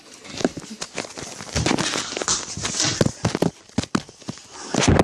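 Handling noise from a phone or camera being moved and covered: rubbing and scraping against the microphone with scattered knocks and clicks, and a louder rustle about four and a half seconds in.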